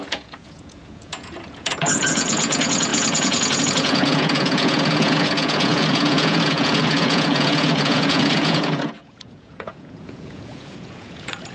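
A motorised machine runs steadily and rapidly for about seven seconds. It starts about one and a half seconds in and cuts off suddenly.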